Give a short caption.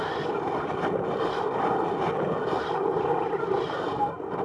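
Steady rushing noise with irregular scrapes and clicks, from air moving past a balloon-borne camera payload and the payload housing rubbing and knocking as it swings.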